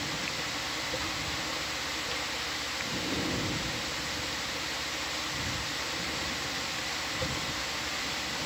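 Steady low hiss and hum of room noise, with a slight swell about three and a half seconds in.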